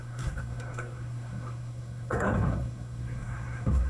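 Cardboard trading-card hobby boxes handled on a table. There are a few light taps, a louder cluster of knocks and scrapes a little past halfway, and a short thud near the end, over a steady low hum.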